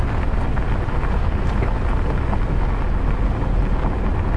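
Steady low rumble of wind buffeting and road noise inside a moving Toyota Hilux pickup's cab, with the side window open.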